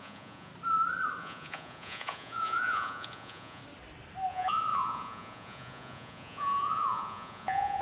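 Baby macaque crying with repeated short, pitched coo calls, about one every two seconds, each rising and then falling. A few faint clicks come around one and a half seconds in.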